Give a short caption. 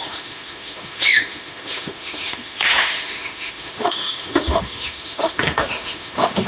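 Wire-mesh chicken-coop netting rattling and scraping as it is pulled up and handled.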